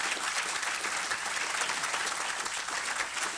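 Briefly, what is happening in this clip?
Audience applauding, many hands clapping at a steady level, welcoming a speaker to the podium.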